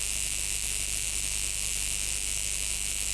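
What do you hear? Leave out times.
Steady faint hiss over a low hum, with a couple of tiny clicks: the background noise of the recording.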